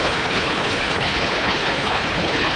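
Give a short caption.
Steady rushing wind noise of airflow over a camera mounted outside a Flight Design CTSW light-sport aircraft in flight.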